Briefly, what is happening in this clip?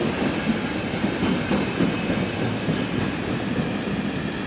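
A long train rolling past on the track, its wheels clattering over the rail joints.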